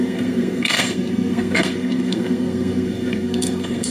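A sriracha squeeze bottle squirting and sputtering as sauce is squeezed over food: two short hissing squirts about a second apart, with a few faint ticks, over a steady low hum.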